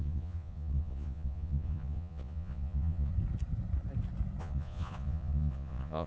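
Wind buffeting the camera microphone: a continuous, uneven low rumble, with a brief faint voice about five seconds in.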